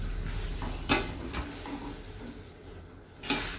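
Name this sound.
spoon stirring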